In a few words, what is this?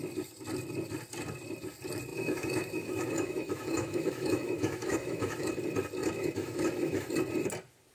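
piston ring filer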